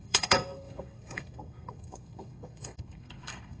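Metal hand tools and bolt hardware on a truck's front suspension: two sharp metallic clicks about half a second in, then faint, irregular ticks and one more click near the end.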